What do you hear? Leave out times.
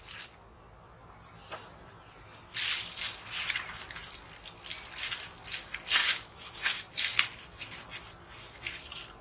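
Thin plastic bag crinkling and rustling in short bursts as it is handled and sponge pieces are pushed into it, in two clusters, with a quieter stretch in between.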